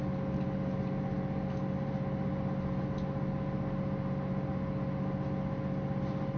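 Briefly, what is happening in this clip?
Engine of a MAN NG 262 articulated bus running steadily at an unchanging engine speed, a constant low drone with a steady higher whine.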